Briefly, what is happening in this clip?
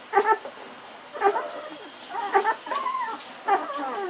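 Golden retriever puppy under two weeks old squeaking and whimpering in short, wavering calls while suckling at a milk bottle.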